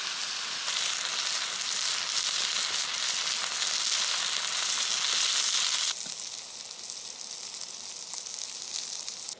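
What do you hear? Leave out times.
Food sizzling in oil in a cast-iron skillet set on a campfire, a steady hiss with a few sharp clicks.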